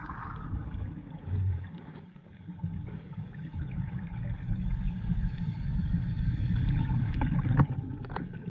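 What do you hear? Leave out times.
Muffled underwater noise picked up by a camera in a waterproof dive housing: a low rumble of water and scuba exhaust bubbles.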